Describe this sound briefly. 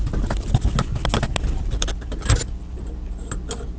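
Scattered light metal clicks and knocks as the crank arm of a vintage Venusburg eggbeater hand drill is handled and worked loose from its drive wheel.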